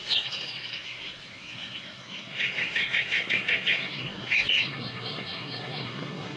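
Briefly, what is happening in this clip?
Bird calls.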